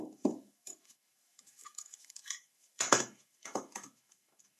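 Handling noise from amplifier repair on the workbench: a metal tool and the circuit board knocking and scraping, in four short clattering bursts, two near the start and two a little past halfway, with faint crackling between.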